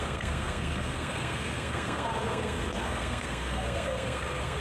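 A few light metallic clicks as steel gears are slid and seated onto a shaft inside a Kubota B6001 tractor's transmission case, over a steady low hum.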